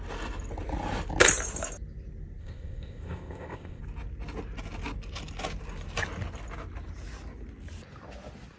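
Kittens scratching and digging in pellet cat litter: a run of short scrapes and rattling pellets, with one sharper clack about one and a half seconds in.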